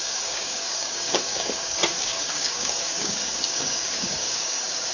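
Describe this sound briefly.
Hands scrubbing shampoo lather into a thick beard: a dense run of close, scratchy rubbing strokes.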